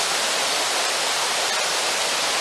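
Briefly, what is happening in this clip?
River water rushing: a steady, even hiss that does not change.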